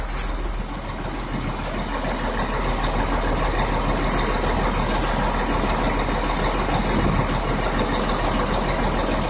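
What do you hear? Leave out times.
Steady traffic noise dominated by a semi truck's diesel engine running.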